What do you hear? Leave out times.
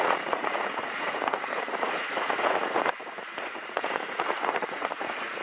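Mainsail canvas flapping and rustling as it is hauled up a schooner's wooden mast, with many quick knocks and clicks from the sail and its gear.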